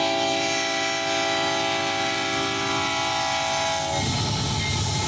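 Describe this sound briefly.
Union Pacific freight train locomotive air horn sounding a chord for grade crossing.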